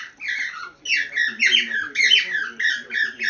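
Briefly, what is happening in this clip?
Whiteface cockatiel whistling a fast run of short, sliding chirpy notes.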